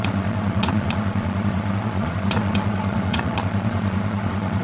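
Computer mouse clicking: a few pairs of quick clicks, each pair about a quarter second apart, over a steady low electrical hum.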